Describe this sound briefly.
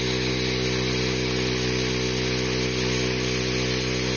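Honda CD 70 motorcycle engine, a small single-cylinder four-stroke, running steadily at constant speed as it belt-drives a tubewell pump, with water gushing from the outlet pipe into a concrete tank.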